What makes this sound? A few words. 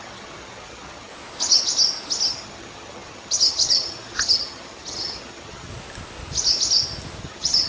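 barn swallow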